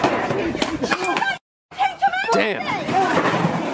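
Loud crashes and clattering as a hard object is smashed onto a concrete patio, then shouting after a short gap in the sound.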